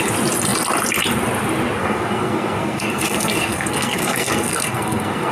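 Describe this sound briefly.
Water being poured steadily from a bowl into a metal kadai holding fried dalia (broken wheat) and vegetables, with a few light clicks along the way.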